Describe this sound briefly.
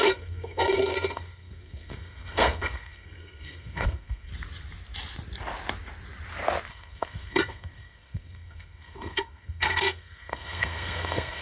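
Scattered clinks and clanks of a metal camp cooking pot, its lid and a spoon being handled.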